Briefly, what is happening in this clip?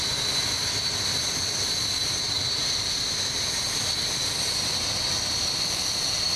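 Several BAE Hawk T1 jets' Rolls-Royce Adour turbofans running steadily at taxi power: a loud rush of jet noise with a constant high-pitched whine on top.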